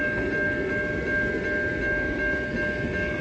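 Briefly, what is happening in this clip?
Adelaide Metro 4000-class electric multiple unit pulling out of the station.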